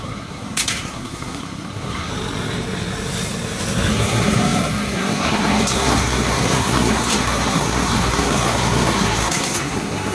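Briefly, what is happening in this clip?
Gas torch on a butane canister clicked a few times with its igniter.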